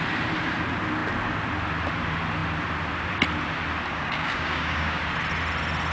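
Steady background rumble and hiss, with a single sharp tap about three seconds in as a leather work boot kicks a small soccer ball on pavement, followed by a couple of faint ticks.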